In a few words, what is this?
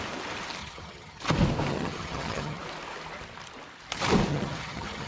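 water splashing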